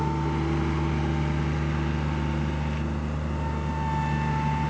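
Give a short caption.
The Yanmar 3TNV84 three-cylinder diesel of a John Deere 3225C reel mower runs steadily at working speed as the mower drives over grass.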